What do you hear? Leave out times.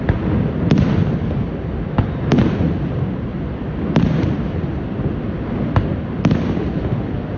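Aerial firework shells bursting in a steady series.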